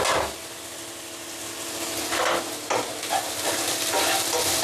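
Diced zucchini tipped into a hot pan of leeks and carrots in oil, sizzling loudly as it lands. Then it fries with a steady sizzle while a spatula stirs it, with a few sharper scrapes against the pan from about two and a half seconds in.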